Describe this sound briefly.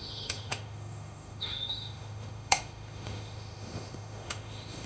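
Scattered light metallic clicks and taps of a 5 mm Allen key working the pentaclip bolt under a Brompton saddle as the clamp is loosened.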